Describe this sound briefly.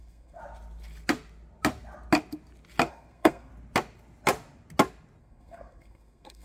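Sharp chopping strikes: a few scattered ones.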